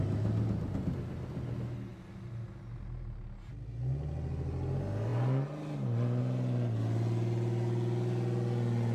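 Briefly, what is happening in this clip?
Dodge Ram pickup's engine revving as its wheels spin in snow.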